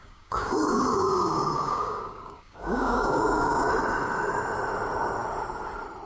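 A person's voice making two long, breathy groans: one starts about half a second in, the other about three seconds in, and both fall in pitch.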